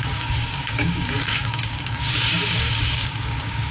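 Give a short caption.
Batter-coated napa cabbage leaves frying in oil in a shallow pan, a steady crackling sizzle, with occasional light clicks as metal tongs lift and turn the pieces.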